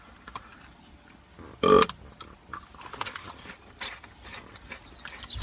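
A person chewing a crunchy protein tortilla chip: faint, uneven crisp crackles, with a short grunt ("ugh") about two seconds in and a low thump just before the end.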